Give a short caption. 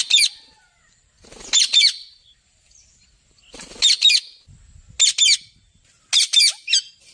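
Rose-ringed parakeet giving short, shrill calls over and over, often two in quick succession.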